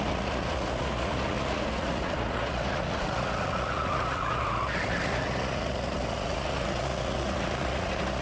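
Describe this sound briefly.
Go-kart engine running hard at speed, its pitch dipping and climbing gently as the kart lifts off and gets back on the throttle. Heavy low wind rumble on the body-mounted camera's microphone sits underneath.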